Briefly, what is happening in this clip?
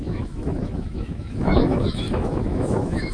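Snow geese calling.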